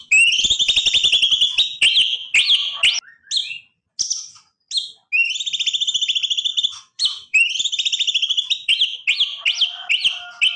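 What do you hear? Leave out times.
White-rumped shama (murai batu) singing loudly.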